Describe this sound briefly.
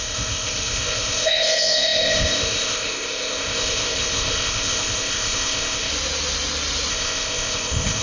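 Steam locomotive hissing steadily as it vents steam.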